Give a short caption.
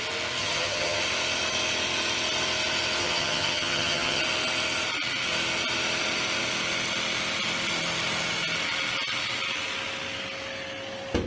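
Electric jigsaw with a fine-tooth acrylic/metal cutting blade running steadily as it cuts through a painted acrylic sheet, joining drilled holes.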